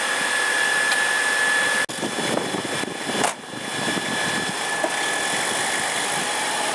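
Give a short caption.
Engine-driven fire-service machinery, most likely the fire engine's pump, running steadily: a constant high whine over a broad engine rush.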